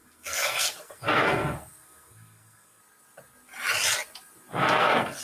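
Rotary cutter run through fabric against a cutting mat: four short cutting strokes in two pairs, about three seconds apart, the second stroke of each pair louder.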